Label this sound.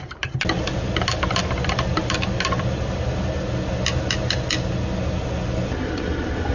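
water tap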